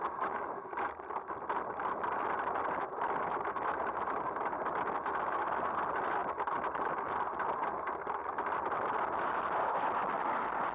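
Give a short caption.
Mountain bike running fast down a rough dirt trail: a steady rush of wind over the onboard camera's microphone, with the bike's rattle and many small knocks from bumps in the ground.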